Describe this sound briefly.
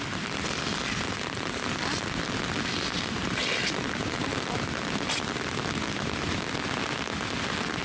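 Steady rain falling on wet stone paving, a dense even hiss of drops.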